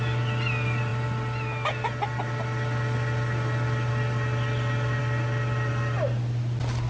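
Ladies First automatic chicken door opener's motor running with a steady whine as the door lifts, its pitch dropping as it stops about six seconds in. Chicks peep a few times at the start, with a couple of clicks about two seconds in and a steady low hum underneath.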